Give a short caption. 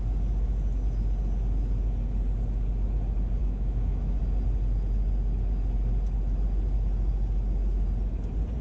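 2007 Scania R480 truck running at road speed, its diesel engine and road noise making a steady low rumble.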